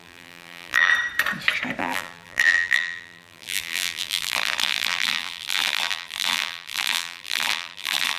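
Hand-twisted pink Himalayan salt grinder crunching salt into a small metal measuring cup, in a steady run of about two grinding strokes a second from about three and a half seconds in. Before that, two ringing metal clinks about a second and a half apart.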